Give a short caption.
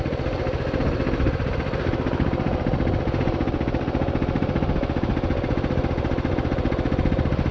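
A small vehicle engine running steadily as it travels, its pitch shifting a few times along the way.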